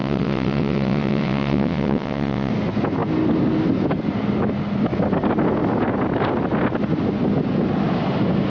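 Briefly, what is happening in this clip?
Loud wind rush on the microphone while riding a Honda CBR150R motorcycle, with the engine's single-cylinder hum faintly under it.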